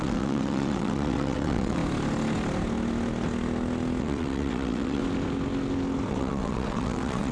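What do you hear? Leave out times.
Briggs & Stratton LO206 single-cylinder four-stroke kart engine running at racing speed, its pitch climbing and falling as the kart laps.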